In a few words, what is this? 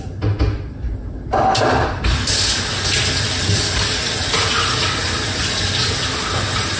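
water tap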